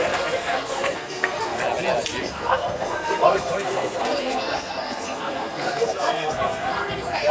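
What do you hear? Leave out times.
Chatter of several spectators talking over one another close by, no single voice clear.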